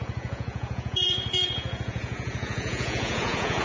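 A road vehicle's engine running with a steady, rapid low pulse while on the move. Two short horn toots sound about a second in, and a rushing noise swells near the end.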